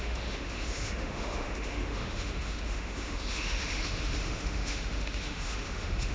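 Footsteps on a paved path over a steady low rumble on the microphone, with scattered light ticks.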